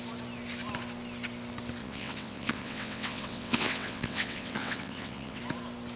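A basketball bouncing on an outdoor court: scattered sharp knocks at uneven intervals, loudest about three and a half to four seconds in. A faint shout comes near the same point, over a steady low hum.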